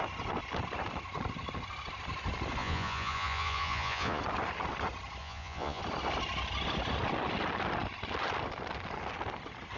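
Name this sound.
traffic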